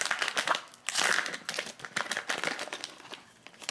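Foil blind bag being torn open and crinkled by hand, a dense run of quick crinkles that is loudest in the first half and dies down near the end.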